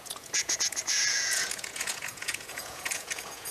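A small package being handled and opened: scattered clicks and taps, with a dense burst of crinkling and rustling about a second in.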